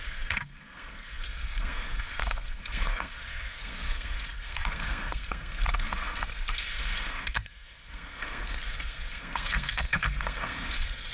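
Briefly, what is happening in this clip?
Mountain bike ridden fast downhill over gravel and forest dirt trail, heard from the rider's helmet: tyres crunching and the bike rattling, with frequent sharp knocks over a steady low rumble.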